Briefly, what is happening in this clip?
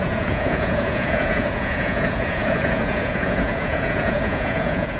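Union Pacific freight train of coal cars rolling past at close range, its steel wheels rumbling and clattering over the rails, with a steady high ringing tone over the noise.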